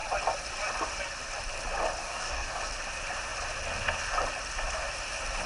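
Water rushing and splashing along the hull of a Laser 4000 sailing dinghy as it sails heeled over, a steady churning wash.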